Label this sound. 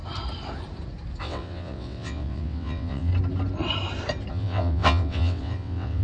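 ratchet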